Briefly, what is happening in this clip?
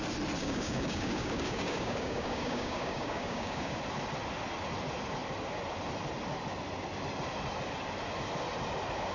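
Steam locomotive No. 461 and its coaches passing close by on the line through the station.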